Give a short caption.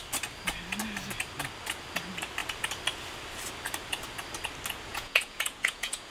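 Close-up eating sounds of roasted goat meat being bitten and chewed: irregular wet clicks and lip smacks.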